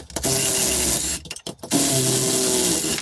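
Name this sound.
cordless power tool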